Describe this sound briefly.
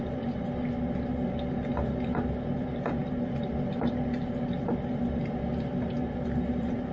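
Metal table knife clinking and scraping against a metal cat-food can as pâté is scooped out: scattered sharp clicks and short scrapes at irregular intervals.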